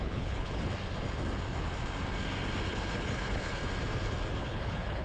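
Wind rushing over the microphone on a moving motorbike, with the bike's engine running steadily underneath.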